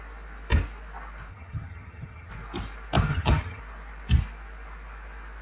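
Scattered computer keyboard keystrokes: single taps about a second apart, with two in quick succession in the middle, over a faint low hum.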